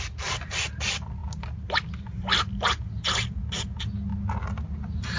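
Aerosol throttle body cleaner sprayed through a straw into a carbon-clogged EGR valve, in a string of short hissing squirts with a longer one near the end.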